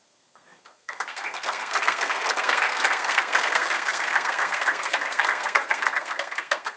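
Audience applauding, many hands clapping together; it starts suddenly about a second in and stops near the end.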